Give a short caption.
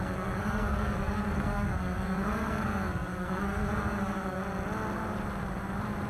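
Walkera QR X350 Pro quadcopter's electric motors and propellers whirring steadily as it hovers and drifts, heard from its onboard camera; the pitch wavers slightly as the motor speeds adjust.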